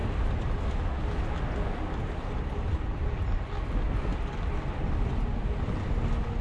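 Wind rushing over the microphone while riding a road bike along the road, a steady, even noise heaviest in the low end.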